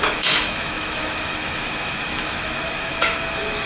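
A rolling pin set down on a hard worktop: one sharp knock about half a second in, just after a lighter touch, and a faint tap near the end, over a faint steady high whine in the room.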